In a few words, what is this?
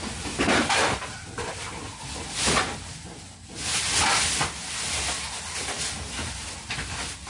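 handling objects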